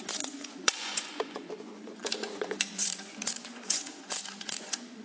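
Ratchet wrench clicking and its socket clinking on bolts in the aluminium housing of an Audi S-tronic gearbox: irregular sharp clicks, some in quick runs, with a few louder metal knocks.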